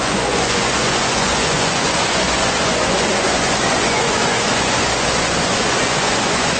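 Steady, loud rushing hiss like running or falling water, unchanging throughout, with faint voices beneath it.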